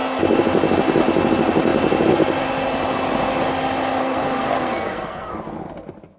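Electric hand mixer whipping meringue (egg whites and sugar) in a bowl: a steady motor whine, with a fast rattle of the beaters in the bowl for a couple of seconds. About four and a half seconds in it is switched off and the whine falls in pitch as the motor winds down, then a single click near the end.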